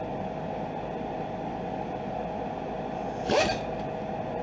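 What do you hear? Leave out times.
A steady background hum.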